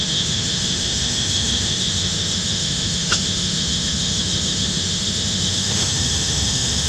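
Steady chorus of forest insects such as crickets, a continuous high-pitched trill, with a low background rumble. A couple of brief sharp clicks come about three seconds in and again near the end.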